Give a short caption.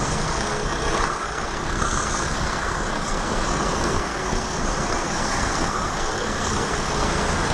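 Motorcycle riding at road speed: the engine runs under heavy wind rush on the microphone.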